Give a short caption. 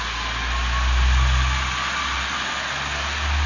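A motor vehicle passing on a rain-wet street.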